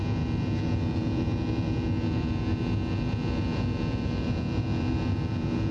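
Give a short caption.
Boeing 737 jet engines at takeoff thrust, heard inside the cabin over the wing: a loud steady rush of noise with a few held droning tones as the airliner leaves the runway and climbs.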